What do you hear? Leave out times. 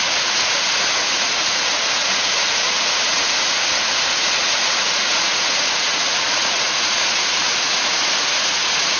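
A mountain waterfall pouring, heard as a loud, steady rush of water.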